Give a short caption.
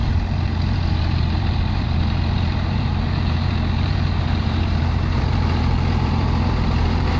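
Sonalika DI 745 III tractor's diesel engine running steadily under load, driving a Shaktiman rotavator whose blades churn through soil and crop stubble.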